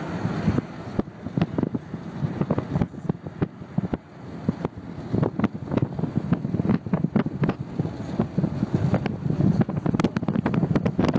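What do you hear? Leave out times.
Road noise heard from inside a moving vehicle.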